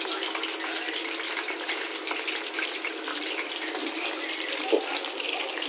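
Pot of milkfish sinigang broth boiling on a gas stove: a steady bubbling and crackling, with a single knock about four and a half seconds in.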